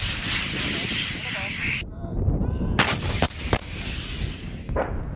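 Artillery firing and shells exploding: several sharp booms, three of them in quick succession a little past the middle, with a low rumble between them.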